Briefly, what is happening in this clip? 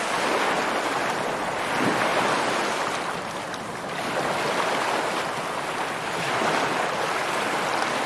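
Ocean surf.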